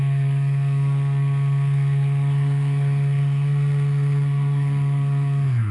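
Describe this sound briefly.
Electric motor and propeller of a ParkZone Extra 300 RC plane, heard up close from the plane itself, humming at a steady high speed in flight.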